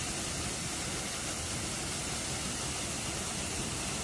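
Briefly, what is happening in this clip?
Loud waterfall.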